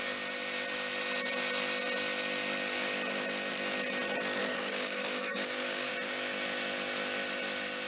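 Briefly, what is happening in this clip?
Airthereal AH1000 ozone generator running with its ozone tubes energized: a steady electrical hum of several held tones over an even hiss, with a few faint clicks.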